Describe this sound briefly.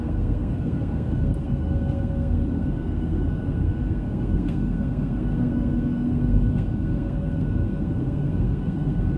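Steady in-cabin noise of a Boeing 737-700 climbing after takeoff: a dense rumble of airflow and CFM56-7B engines.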